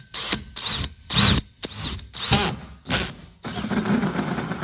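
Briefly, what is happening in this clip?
Milwaukee cordless drill driving a hole saw through the plastic top of a tank: several short trigger bursts to start the cut.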